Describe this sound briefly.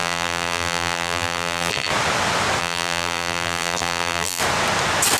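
Firewood and bark being handled and broken for a campfire: a handful of short, sharp snaps and clicks.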